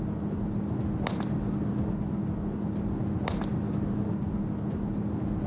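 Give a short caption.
Golf club striking a ball off the tee.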